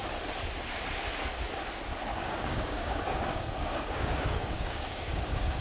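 Snowboard sliding and carving over groomed snow, a steady rushing hiss, with wind buffeting the action camera's microphone in low rumbling gusts.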